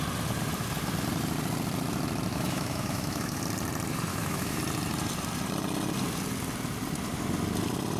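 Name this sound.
motorcycle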